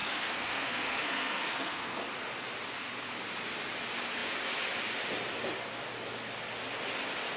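Steady hiss of falling rain, with water running and dripping from a drainpipe.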